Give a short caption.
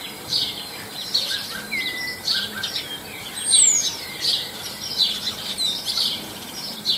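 Garden songbirds chirping and singing, many short calls and warbled phrases overlapping.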